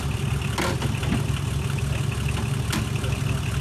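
An off-road vehicle's engine idling steadily, with three sharp clicks: one right at the start, one just under a second in, and one about three seconds in.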